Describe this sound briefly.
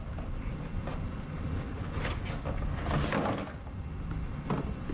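Cardboard box rustling and a few soft knocks as a lithium motorcycle battery is slid out of its tight-fitting box and handled.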